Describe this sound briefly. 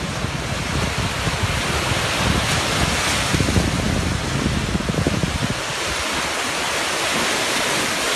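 Sea surf washing against a rocky shore.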